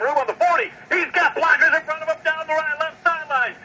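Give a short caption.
Speech only: a radio play-by-play announcer calling the kickoff return without a break, his voice high-pitched and heard through a narrow broadcast-quality channel.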